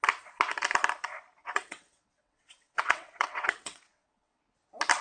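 People's Republic 34-mm wooden fingerboard with bearing wheels clattering, rolling and scraping across a rough concrete paver block. It comes in three bursts: a long one near the start, another about two and a half seconds in, and a short one near the end.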